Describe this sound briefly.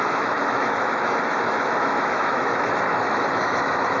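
1994 Ford F-250's freshly rebuilt 7.3 IDI turbo diesel V8 running as the truck drives off.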